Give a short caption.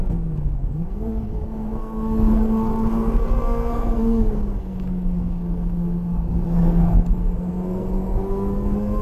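Supercharged Lotus Elise's four-cylinder engine heard from inside the cabin at racing revs.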